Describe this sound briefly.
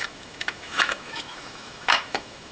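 Plastic cassette tapes and cases being handled: an irregular run of clicks, clacks and rattles as they are sorted in a wire basket and a portable cassette player's buttons are worked.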